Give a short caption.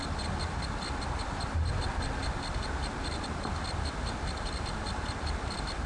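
Background room tone.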